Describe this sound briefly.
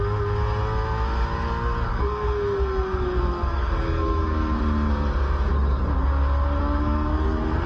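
Late model stock car's V8 engine at racing speed, heard from inside the cockpit as it laps a short oval.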